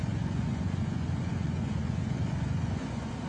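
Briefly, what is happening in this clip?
A LaRue D97 loader-mounted snowblower and its wheel loader run steadily under load, a low engine drone, as the rotor churns and throws slush water.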